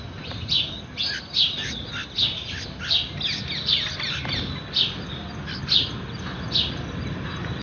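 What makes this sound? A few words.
bulbul chick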